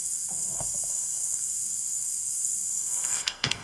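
Two handheld facial mist sprayers misting onto a fluffy microphone cover, making a steady high hiss that stops about three and a half seconds in, followed by a few faint clicks.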